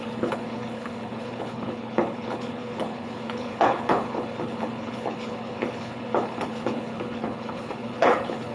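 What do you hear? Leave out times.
A utensil clinking and knocking against a mixing bowl as butter is worked into the dry flour mixture for a cobbler topping.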